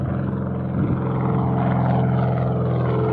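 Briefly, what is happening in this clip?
Airbus A400M's four TP400 turboprop engines and eight-bladed propellers running on landing approach.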